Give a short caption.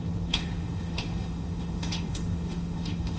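Scattered light metallic clicks and clinks of steel flat washers and nuts being handled and threaded by hand onto bolts.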